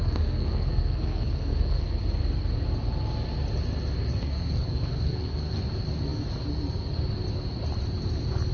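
Insects droning steadily at one high pitch, over a constant low rumble.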